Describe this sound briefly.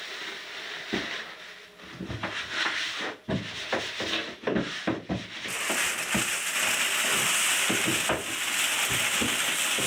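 Hands working diced samsa filling in a plastic basin, with scattered ticks and rubbing, and plastic bags rustling as spices and fat are poured in.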